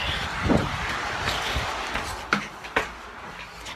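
Rustling and a few knocks of a phone being handled and carried while it records, fading out after about three seconds.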